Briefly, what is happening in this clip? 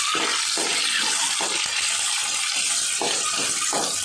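Shallots and green chillies sizzling in hot oil in an aluminium kadai, with a steel ladle scraping and knocking against the pan in irregular strokes as they are stirred.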